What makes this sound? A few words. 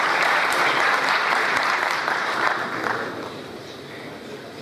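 applause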